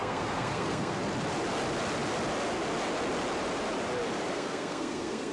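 Small waves washing up a sandy beach: a steady rush of surf.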